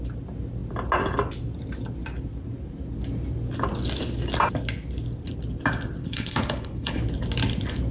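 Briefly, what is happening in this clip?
Sliced cucumbers, carrots, jalapeños and cabbage being dropped and pressed by hand into glass mason jars: faint crunching and rustling of the raw vegetables, with scattered sharp clicks.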